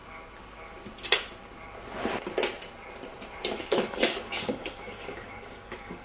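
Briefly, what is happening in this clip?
A cat's paws and claws knocking and skittering on a wooden floor as it pounces and runs at play.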